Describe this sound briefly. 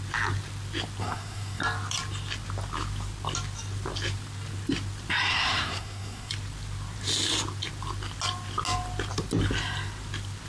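Close-up eating of noodle soup.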